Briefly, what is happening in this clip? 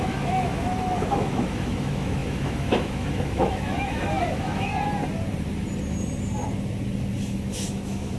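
Heavy truck diesel engine running with a steady low rumble.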